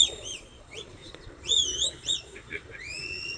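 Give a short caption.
Shepherd's whistle commands from a sheepdog handler: a run of short, sharp rising notes and several longer arched notes.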